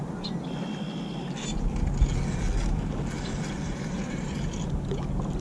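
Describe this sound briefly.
Lake water lapping and sloshing against the side of a canoe.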